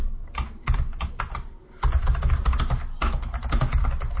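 Typing on a computer keyboard: a quick run of key clicks, with a short pause a little under two seconds in.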